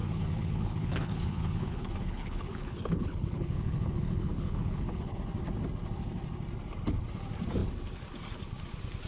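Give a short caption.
Golf cart running along a rough, overgrown trail.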